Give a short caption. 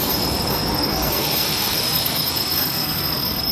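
Diesel express train pulling into a station on curved track, its wheels squealing.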